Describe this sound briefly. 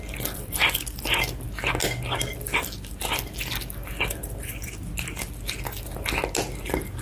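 A cat chewing and tearing at salmon skin: a quiet, irregular run of wet clicks and crunches.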